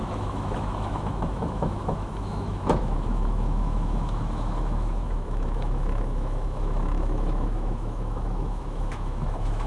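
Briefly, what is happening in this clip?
Engine running steadily with a low rumble during a boat launch, the engine note shifting a few times, with wind noise on the microphone and a few scattered knocks.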